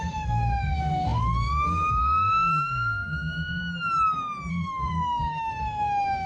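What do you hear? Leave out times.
A wailing siren.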